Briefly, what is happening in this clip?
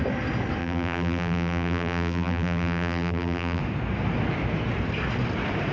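Freight train passing close by.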